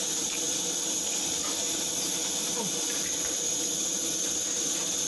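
Steady hiss of a camp stove burner running, with a few faint small ticks.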